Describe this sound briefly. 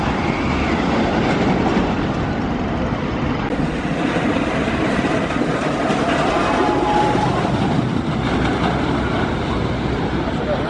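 Wooden roller coaster train running along its wooden track with a steady loud rumble and clatter.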